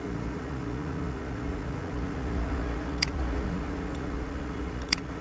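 Three sharp computer mouse clicks, the second and third near the middle and near the end, over a steady electrical hum with a low drone of two steady tones.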